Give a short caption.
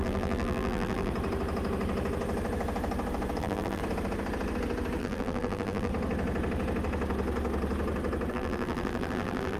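Massey Ferguson 5118 mini tractor's single-cylinder 825 cc diesel engine running steadily, heard from the driver's seat, with an even, rapid beat of its firing strokes.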